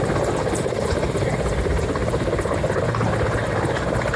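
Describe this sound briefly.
Helicopter hovering at a distance, its rotor blades chopping steadily.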